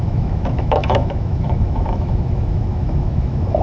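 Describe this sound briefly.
Handling noises in a fishing kayak.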